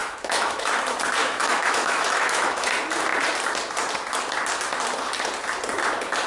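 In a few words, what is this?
applause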